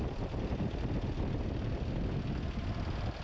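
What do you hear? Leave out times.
1980 Toyota Land Cruiser's 4.2-litre 2F straight-six petrol engine idling steadily, a couple of minutes after a cold start, heard up close from the open engine bay.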